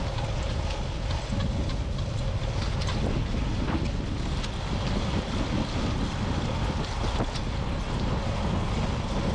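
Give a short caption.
Wind buffeting a helmet- or bike-mounted action camera's microphone, with the rumble of the bicycle rolling along a paved path.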